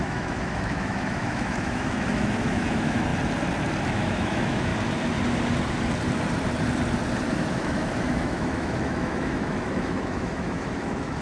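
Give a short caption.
Scania R730's V8 diesel engine running as the truck and trailer pull away slowly and drive past.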